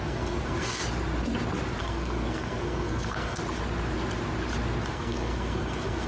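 A dog eating dry food from a ceramic bowl: steady chewing and crunching with scattered sharp clicks.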